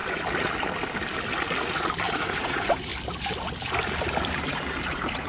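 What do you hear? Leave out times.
Steady running, trickling water.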